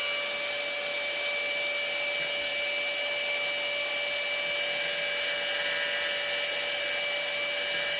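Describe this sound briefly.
Power grinder running steadily with a constant whine while it grinds the steel of a screw-in arrow field point.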